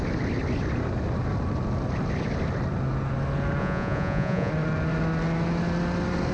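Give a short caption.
Onboard sound of an SRF3 spec racer's engine at racing speed. Its note climbs under acceleration, steps down at gear changes and falls when braking for corners, over steady wind rush in the open cockpit.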